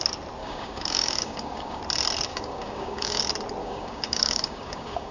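Ratchet wrench on a long extension clicking through five short ratcheting strokes, about one a second, while bolts on an outboard's lower unit are snugged down firm but not over-tightened.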